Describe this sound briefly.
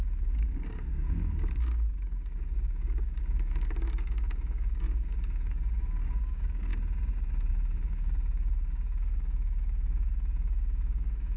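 ATV engines running at low speed, a steady low rumble, while a quad creeps over fallen branches on the trail.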